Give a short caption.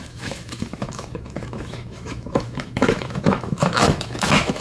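A toy truck's retail box being opened by hand: cardboard and clear plastic crinkling, rustling and tearing in irregular bursts, with sharp clicks and snaps as the packaging is worked loose.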